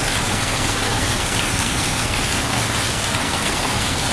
Chicago Riverwalk, Chicago, IL, USA - Vietnam Memorial Fountain